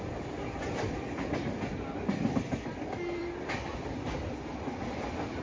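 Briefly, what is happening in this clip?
Passenger train running along the track, a steady rumble of wheels on rails with occasional sharp clacks from the rail joints, heard from aboard the coach.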